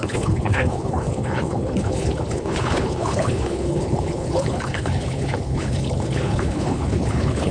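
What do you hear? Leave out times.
Water sloshing and trickling.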